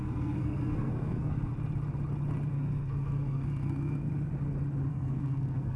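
Harley-Davidson V-twin engine running at a steady, even pace while riding along a dirt road, a low continuous drone with no change in revs.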